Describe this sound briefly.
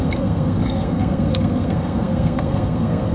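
Scattered light metallic clicks of an Allen wrench and small screws on an aluminium extrusion frame, over a steady low rumble.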